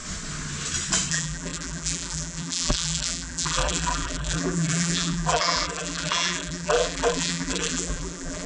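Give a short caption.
A metal ladle clinking and scraping against a large cooking pot as food is stirred: scattered light knocks.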